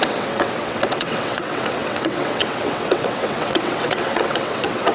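Irregular sharp metal clicks, two or three a second, from a wrench tightening square nuts onto the countersunk screws that hold a miter trimmer's knife, over a steady background hiss.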